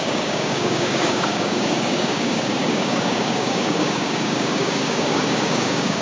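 Steady rushing outdoor background noise with a few faint ticks.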